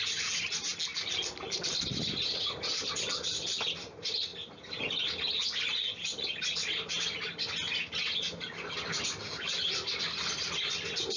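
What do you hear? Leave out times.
A flock of budgerigars chattering and warbling without pause, a dense mix of quick chirps and sharp calls.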